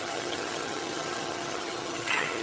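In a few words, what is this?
air compressor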